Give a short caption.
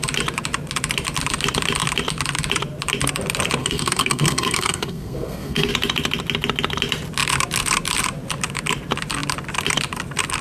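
Two-handed typing on an IROK FE75PRO mechanical keyboard, with stock Cherry red linear switches, ABS keycaps and a dampening foam layer inside. It makes a dense, fast run of key clacks, broken by a few short pauses.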